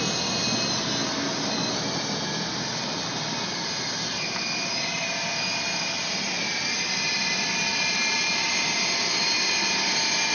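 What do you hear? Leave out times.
Syma S33 large-scale coaxial RC helicopter in flight: its electric motors and rotors make a steady high whine that wavers in pitch, swelling and fading in loudness.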